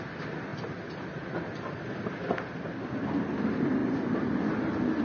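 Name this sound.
background noise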